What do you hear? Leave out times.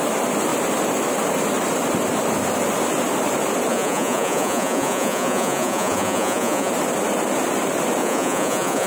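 Small waterfall pouring over a wide rock ledge into a pool: a steady, even rush of water.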